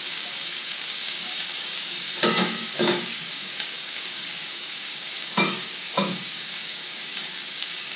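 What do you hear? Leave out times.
Sliced onions frying in a black pan with a steady, high sizzling hiss. A few short knocks and rustles break in here and there as the onions are turned by hand.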